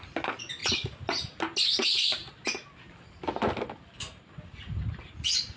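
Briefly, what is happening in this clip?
Caged pet lovebirds and parakeets chirping.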